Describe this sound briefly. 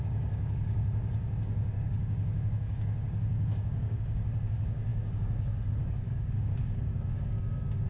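Semi truck's diesel engine running steadily, a deep, even drone heard from inside the cab.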